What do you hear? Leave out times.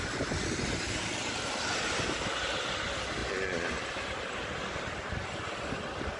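Steady riding noise of an electric fat bike on the move: an even hiss of tyres and wind, with a low rumble underneath.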